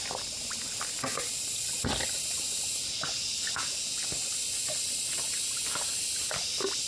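Feet and hands squelching in soft wet mud: a scattering of short wet sucking and splatting sounds, the loudest about one and a half seconds in, over a steady high hiss.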